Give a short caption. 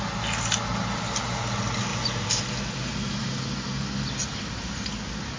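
Close-up chewing and mouth sounds of someone eating salad, with a few sharp clicks of the fork and plastic container.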